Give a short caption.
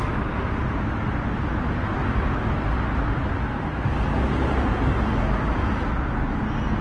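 Steady road traffic on a busy high street.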